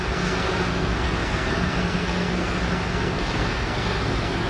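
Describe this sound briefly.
Loud, continuous din of a container ship's engine room under way: diesel machinery, pumps and ventilation running together, with steady low hums under the noise.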